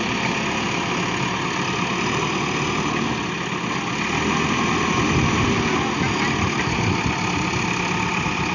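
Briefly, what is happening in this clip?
JCB 3DX backhoe loader's diesel engine running steadily at low revs as the machine works its front loader bucket.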